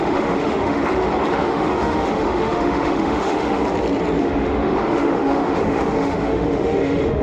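NASCAR Cup stock cars' V8 engines running at full speed around the oval, a loud steady drone of several engine notes at once that turns duller near the end as the cars move away.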